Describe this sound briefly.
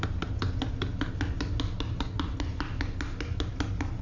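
A seasoning shaker shaken in quick, even strokes in two long bouts.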